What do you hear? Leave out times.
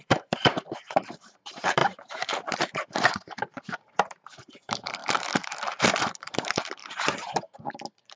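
Cardboard card box being torn open and its plastic-wrapped card packs pulled out: irregular crackling, tearing and rustling with sharp clicks.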